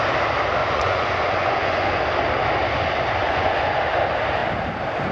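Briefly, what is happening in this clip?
Airbus A321 jet engines running as the airliner moves along the runway.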